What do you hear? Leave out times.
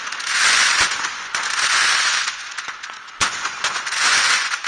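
Fireworks and firecrackers going off.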